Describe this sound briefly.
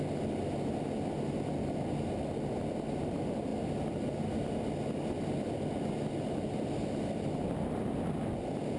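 Motorboat underway: a steady engine drone with a low rush of wind and water.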